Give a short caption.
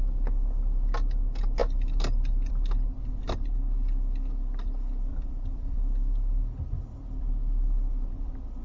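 A vehicle driving slowly along a grassy dirt track.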